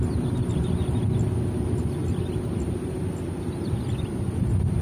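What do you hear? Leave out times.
Wind buffeting the microphone, an uneven low rumble, with a thin steady high tone and a few faint short chirps above it.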